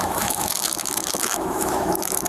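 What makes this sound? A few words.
camera handling noise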